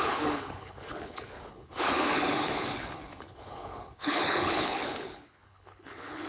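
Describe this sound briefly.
A man inflating a Klymit Insulated Static V sleeping pad by mouth.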